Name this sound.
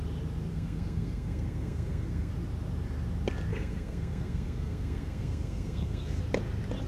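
ambience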